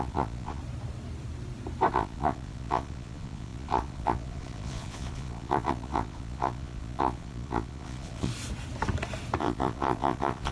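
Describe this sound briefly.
Felt-tip marker scratching and tapping on paper in quick, short strokes while drawing, coming in irregular clusters of small ticks and scrapes.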